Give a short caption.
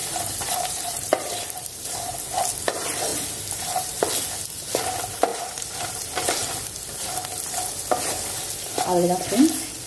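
Green cashews, curry leaves and spices sizzling in ghee in a nonstick frying pan, stirred and scraped with a wooden spatula.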